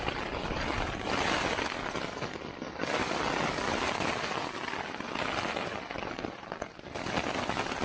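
Storm rain and gusting wind beating on a nylon tent's fabric, heard from inside the tent: a dense crackling patter that comes in surges.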